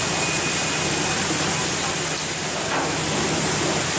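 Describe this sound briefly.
Steady rushing hiss of water spraying along a fishing boat's hull, over the steady low hum of the boat's engine.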